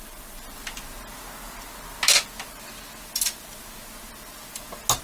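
Two sharp clicks about three seconds apart, with a fainter scrape between them, as small tools and parts are handled at the VCR head drum while its top clamp is undone.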